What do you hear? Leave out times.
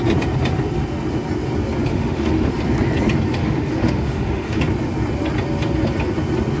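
Ride tractor vehicle running steadily as it travels along the ride route, a continuous low mechanical drone.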